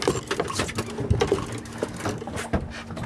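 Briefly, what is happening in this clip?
Fishing reel and rod being worked against a hooked amberjack.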